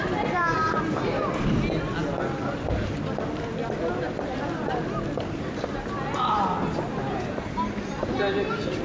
People walking in a beautiful and pleasant pedestrian way.
Chartres, France, December 2015